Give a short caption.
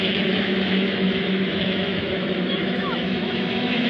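British Touring Car racing engines running on the circuit.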